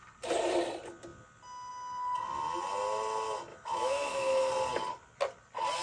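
RC Mack RD dump truck's electric drive motor and gearbox whining as the truck creeps forward in short spurts, the whine rising and falling in pitch about three times.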